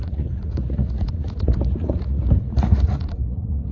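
Pickup truck creeping down a rocky dirt track: tyres crunching over gravel and stones, with many small clicks and knocks over a low rumble.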